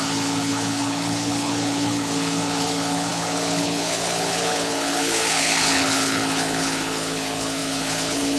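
Gas modified pulling truck's big-block V8 held at full throttle at a steady high rev while dragging the weight sled. Near the end the revs drop sharply as the throttle is let off.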